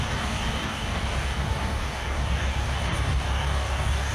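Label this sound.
crane engine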